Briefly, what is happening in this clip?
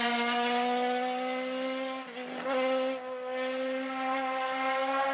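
Suzuki GSX-R1000 inline-four motorcycle engine in a Citroën C2 hillclimb car, revving very high.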